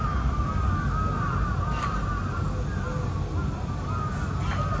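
Crows cawing over and over in the background, over a steady low rumble, with a faint click about two seconds in.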